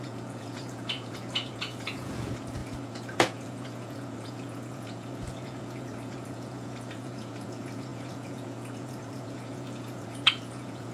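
A few short, high chirps from Java sparrows: a quick cluster about a second or two in and a single louder one near the end, with a sharp click about three seconds in, over a steady low hum.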